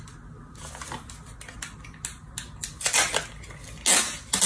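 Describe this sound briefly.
Paper and craft supplies being handled.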